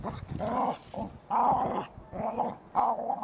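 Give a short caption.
A Chow Chow and a West Highland White Terrier wrestling in play.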